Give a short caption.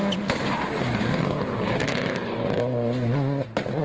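Škoda Octavia WRC rally car's turbocharged four-cylinder engine at full throttle, its pitch climbing through each gear with sharp cracks at the shifts as the car drives past.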